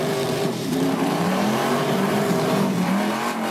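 A drag car's engine revving hard during a burnout. It is held at high revs that dip and climb again several times.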